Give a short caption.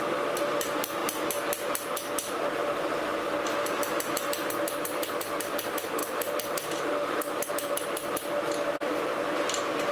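Hand hammer striking red-hot rebar on a steel anvil, forging the bar's end with fast runs of blows broken by short pauses. A steady hum runs underneath.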